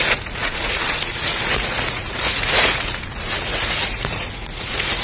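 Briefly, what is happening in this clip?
Dry forest leaf litter rustling and crackling as it is disturbed, in irregular bursts.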